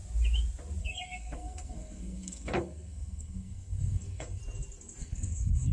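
Boiled crawfish being peeled by hand: a few sharp snaps and clicks of the shell cracking, the strongest about two and a half seconds in. Birds chirp a few times in the first second or so.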